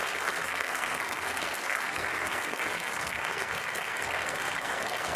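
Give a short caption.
Audience applauding steadily.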